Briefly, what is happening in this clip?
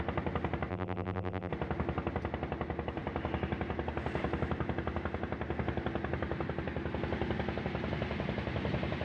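Small fishing boat's inboard engine running steadily underway, a rapid, even pulse of firing strokes.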